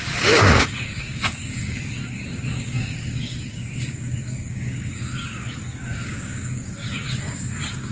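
Rural outdoor ambience: faint birds chirping and a steady high insect buzz over a low steady hum, with one short loud breathy burst just before half a second in.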